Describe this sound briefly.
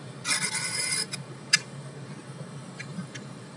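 Small metal tool scraping and clicking against the plastic body and motor-shaft fitting of a hair trimmer.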